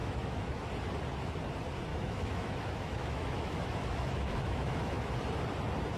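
Torrential rain pouring down in a severe storm, a steady rushing hiss with wind, swelling slightly about three and a half seconds in.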